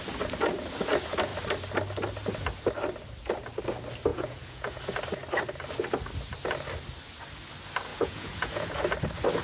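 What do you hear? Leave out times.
Thin fins of wood left by repeated saw passes being broken off and cleared from a board end by hand: an irregular run of small cracks, snaps and scrapes, coming in bunches.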